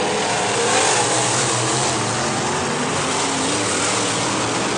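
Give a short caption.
A pack of dirt-track modified race cars running at speed around the oval, a steady loud engine drone with several engine notes rising and falling as the cars pass.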